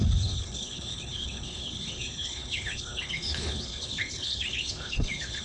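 Outdoor insects chirring in a steady high-pitched drone, with short bird chirps around the middle and two sharp clicks.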